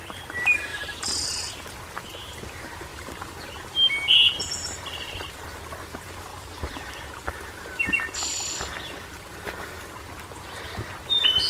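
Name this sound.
birds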